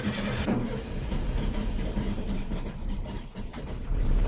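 An engine running at a steady idle, low and even, with a sharp click about a second in and growing louder near the end.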